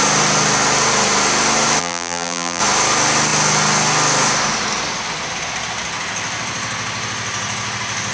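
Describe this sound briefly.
Propane-powered floor burnisher: its small engine runs steadily with a spinning-pad hiss as it is pushed across a tile floor.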